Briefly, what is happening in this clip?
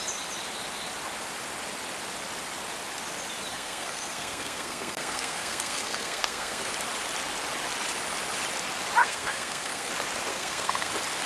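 Steady hiss of rain falling in forest, with a few sharp clicks.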